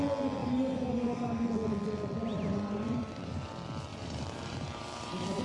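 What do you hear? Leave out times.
Engines and propellers of two radio-controlled aerobatic model planes running, their pitch rising and falling repeatedly with the throttle as they fly 3D manoeuvres.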